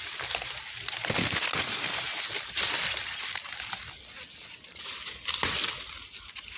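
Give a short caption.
Maize leaves and stalks rustling and crackling as the plants are handled, with a few sharp snaps.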